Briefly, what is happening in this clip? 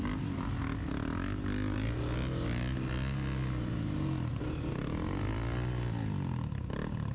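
Off-road motorcycle engine revving up and down on a muddy trail.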